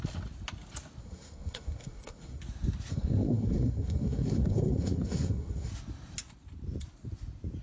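A low, uneven rumble that swells in the middle and fades near the end, with scattered light clicks and taps from hands working the loosened transmission pan bolts.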